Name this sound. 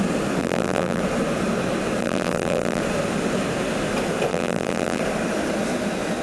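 tram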